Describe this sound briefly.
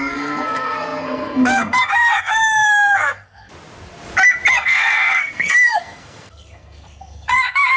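Vietnamese bamboo bantam rooster (gà tre) crowing repeatedly.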